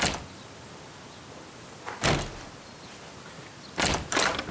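Two single thuds about two seconds apart, the second the louder, then near the end a quick pair of clunks as a wooden door's handle and latch are worked and the door is opened.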